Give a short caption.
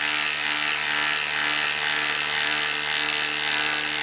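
Milwaukee cordless impact driver hammering a half-inch lag screw into wood through a 3/4 inch impact socket.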